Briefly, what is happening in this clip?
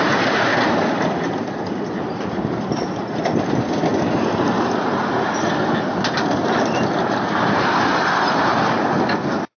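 Spinning tub ride's platform and tubs running.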